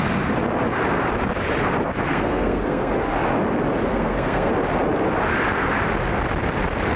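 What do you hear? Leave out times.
Freefall wind rushing over a GoPro's microphone during a tandem skydive: a loud, steady rush.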